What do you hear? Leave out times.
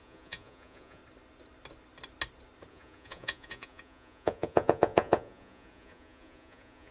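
Screwdrivers working small machine screws and nuts out of a metal power-supply chassis: four short runs of rapid, even clicking, with scattered single clicks of metal between them.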